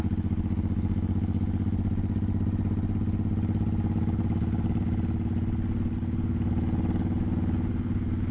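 1986 Honda Shadow 700 (VT700C) V-twin engine running steadily while riding along at an even road speed.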